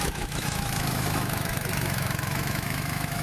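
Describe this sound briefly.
Go-kart's small engine running steadily at speed under load, with wind and rushing noise over it as the kart laps the track.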